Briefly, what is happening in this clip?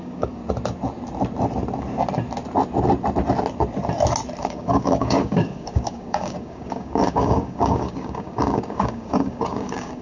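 Serrated knife blade scraping, clicking and knocking irregularly against a pearl oyster's shell as it is pried at to force the shell open.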